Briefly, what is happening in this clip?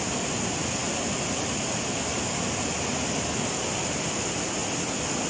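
Steady din of screw-making machines running in a factory: a dense, even hiss with a strong high band, with no separate strokes standing out.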